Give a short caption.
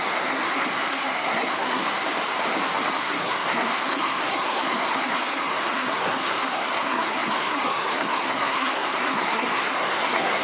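An electric passenger train approaches and passes close by, its wheels clattering in a steady rhythm over the rail joints.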